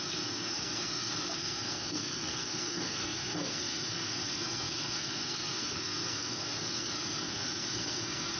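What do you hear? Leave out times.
Kitchen sink faucet running in a steady stream while hands are washed under it.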